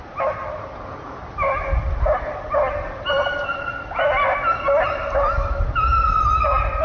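A pack of rabbit hounds baying as they run a rabbit's trail. Several dogs' drawn-out calls overlap, growing louder and more continuous over the last few seconds.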